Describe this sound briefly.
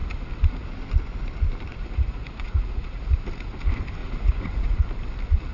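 Dog sled running on a packed snow trail behind a team of sled dogs: a steady hiss of the runners over the snow.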